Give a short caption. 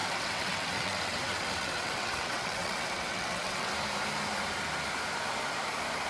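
A 2007 Honda Accord's 2.4-litre i-VTEC four-cylinder idling steadily, under an even hiss of outdoor background noise.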